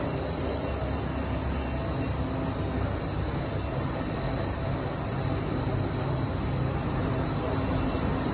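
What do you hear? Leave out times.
Biochar pyrolysis line running: steady machine noise with a constant high-pitched whine.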